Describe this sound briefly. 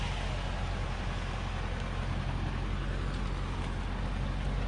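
Loaded Hoa Mai logging truck's diesel engine running steadily under load, growing slowly fainter as the truck pulls away.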